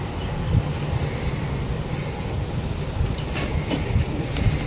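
Steady low rumble as a rope tied around a golf ball under the skin pulls a deer's hide off the carcass, with a few faint cracks near the end.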